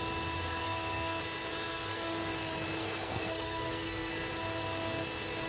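Electric scroll saw running steadily with a constant hum.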